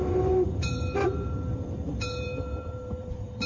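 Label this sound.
steam train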